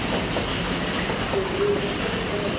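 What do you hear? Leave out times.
A train running past on the track.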